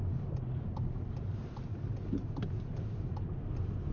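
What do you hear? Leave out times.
Car driving heard from inside its cabin: a steady low engine and tyre rumble over a snowy road.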